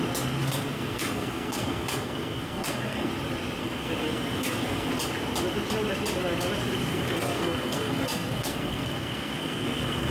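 Long metal tongs clacking against steel woks as cooks toss food over the stoves: sharp metallic clicks at an irregular pace, one to three a second, over steady kitchen noise.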